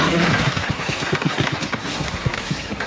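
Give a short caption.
Noise inside a moving car.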